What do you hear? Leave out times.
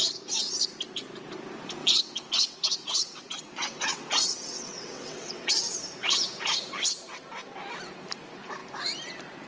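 Infant macaque crying in distress.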